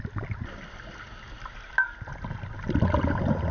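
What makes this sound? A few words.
scuba bubbles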